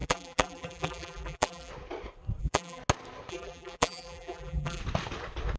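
Semi-automatic pistol shots fired in quick, uneven strings: about eight sharp cracks, some under half a second apart, others a second or more apart.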